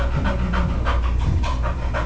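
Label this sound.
dog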